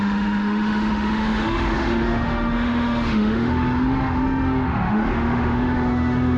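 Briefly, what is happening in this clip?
Ford Falcon drift car's engine revving hard through a drift.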